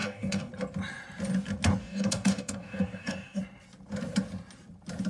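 Water pump pliers clicking and grating on the nut of a braided flexible tap connector and a chrome isolating valve as the nut is tightened, with one valve held by a second pair of grips. Irregular metal clicks, a sharper one about one and a half seconds in.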